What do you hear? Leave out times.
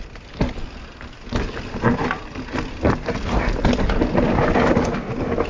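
Mountain bike riding fast down a rooty, rocky dirt trail, heard from a rider-mounted action camera: tyres rumbling over the ground and the bike rattling, with frequent sharp knocks from roots and rocks, and wind buffeting the microphone.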